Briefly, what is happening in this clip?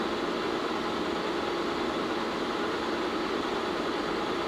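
1952 Bullard Cutmaster vertical turret lathe running under power: a steady hum of its main motor and gear drive at an even level, with a few faint clicks.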